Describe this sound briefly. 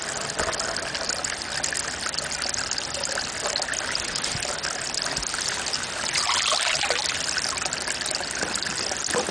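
Spring water trickling from a mossy rock into a pond, a thin stream splashing steadily onto the water's surface.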